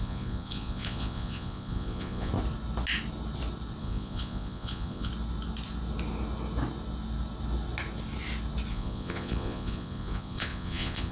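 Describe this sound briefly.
Scattered small clicks and taps of a diamond painting pen picking up drills and pressing them onto the canvas, at irregular intervals, a few sharper than the rest.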